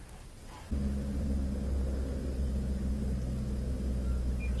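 A machine's steady low hum, like a motor running, that starts suddenly about a second in and holds at one pitch.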